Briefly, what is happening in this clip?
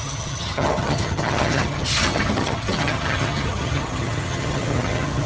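Automated side-loading garbage truck at work: its diesel engine running throughout, with clanks and bangs as the arm dumps a cart, a hiss of air brakes, and the engine pulling harder as the truck moves off.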